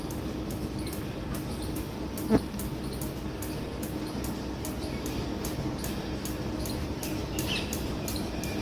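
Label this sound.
ambient noise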